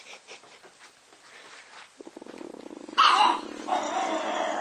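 Chihuahua growling in play: a low rattling growl begins about two seconds in and swells into a louder, harsher snarl about a second later, held to the end.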